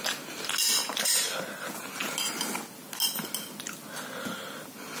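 A fork clinking and scraping against a plate while scooping up noodles, with a few sharp clinks, the loudest two close together about a second in.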